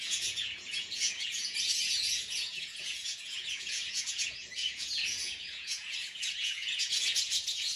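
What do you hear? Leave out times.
Budgerigars chattering and warbling, a steady, dense stream of high chirps that never pauses.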